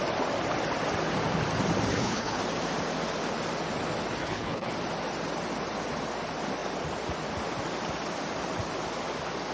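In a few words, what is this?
flowing water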